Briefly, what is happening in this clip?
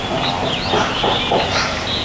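A flock of small songbirds chirping and twittering, many short high calls overlapping, over a faint outdoor hiss.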